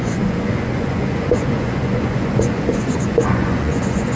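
Marker pen writing on a whiteboard: faint scratching strokes with a few short taps of the tip against the board.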